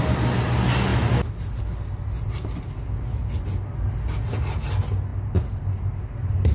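Serrated knife sawing through a raw beef steak on a wooden cutting board, with scattered sharp knocks of the blade on the board, the loudest a little before the end. It opens with a dense rushing noise that cuts off about a second in, and a low hum runs beneath.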